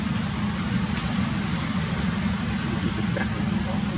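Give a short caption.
Steady outdoor background noise: a low rumble with a hiss above it and a few faint clicks, unchanging throughout.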